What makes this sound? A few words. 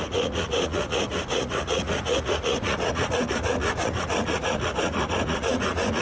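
wood rasp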